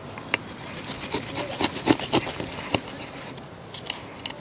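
Knife cutting and sawing through a kelp greenling's flesh and bones on a cooler lid: a string of short scraping clicks and rasps, thickest about one to three seconds in.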